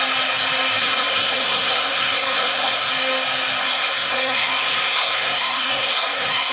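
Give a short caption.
An electric machine motor running steadily, with a constant high whine and a hissing edge.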